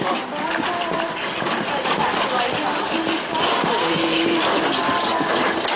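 Hoofbeats of a pony trotting on arena sand in harness, pulling a two-wheeled driving carriage, under people talking.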